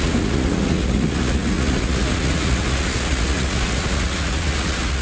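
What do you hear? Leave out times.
Severe thunderstorm wind and rain.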